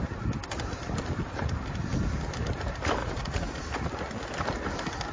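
Rattling and clicking of an electric-assist mountain bike rolling over a rough, rutted forest trail, with one sharp knock just past halfway. A dove cooing in the background.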